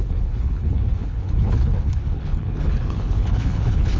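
Vehicle cabin noise while driving slowly on a gravel trail: a steady low rumble of engine and tyres, with a few faint clicks and rattles.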